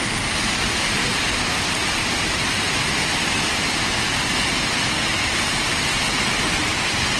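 Steady rush of the South Falls waterfall, an even noise of falling water with no breaks.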